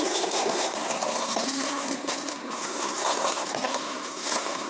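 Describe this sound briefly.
Cat litter granules rustling and pattering as a gloved hand scoops and sifts them in a litter box, with many small crackling clicks.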